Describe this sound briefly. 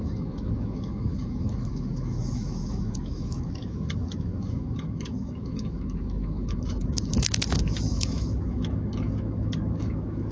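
Steady low rumble of a car's engine and tyres heard from inside the cabin while driving.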